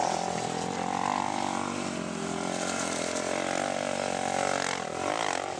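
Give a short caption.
Sport quad (ATV) engine running under throttle as the rider works across a dirt hill, its note wavering up and down as the throttle changes.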